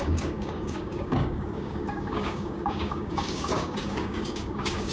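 Light kitchen handling sounds: a few scattered knocks and clicks of pans and utensils being moved, the clearest about one and a half seconds in.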